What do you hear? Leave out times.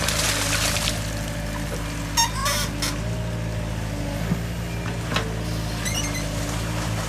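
Mini excavator's diesel engine running steadily under hydraulic load while the bucket digs in wet mud.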